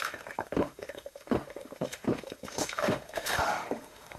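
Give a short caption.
Rapid, repeated gulping as a person drinks a glass of iced dark drink down, heard close to the microphone.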